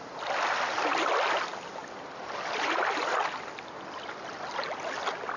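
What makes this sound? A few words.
water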